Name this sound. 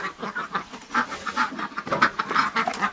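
fowl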